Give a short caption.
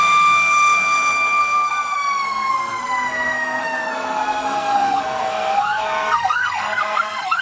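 Several fire apparatus sirens sounding together as the units pull away, slow rising and falling wails overlapping.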